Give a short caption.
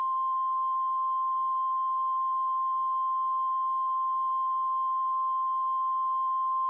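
Steady line-up test tone from a videotape's bars-and-tone leader: a single unbroken beep at one pitch.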